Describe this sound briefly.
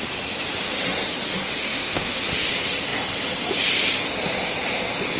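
Steady faint hiss of background noise.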